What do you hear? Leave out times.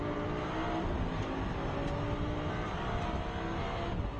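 Race car engine heard from inside the cockpit under racing load.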